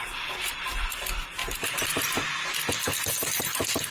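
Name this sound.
ticking effect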